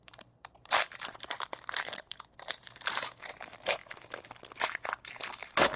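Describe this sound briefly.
The gold foil wrapper of a trading-card pack being torn open and crumpled by hand.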